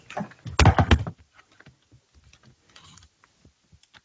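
Handling noise as the recording device is moved and set down on a table: three quick knocks about a second in, then near silence.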